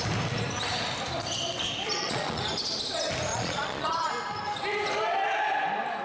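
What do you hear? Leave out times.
Live basketball play on a hardwood gym floor: the ball bouncing as it is dribbled, sneakers squeaking in short bursts, and players' voices calling out, all echoing in a large hall.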